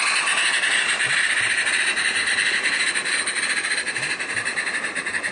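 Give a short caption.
A 16mm-scale live steam locomotive approaches and passes close by, its rapid exhaust beats and steam hiss mixed with the ticking of wheels on the rail joints.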